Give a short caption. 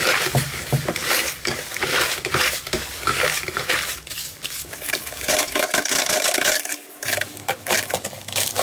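Hands squeezing and kneading slime: a dense run of small sticky pops, crackles and squelches.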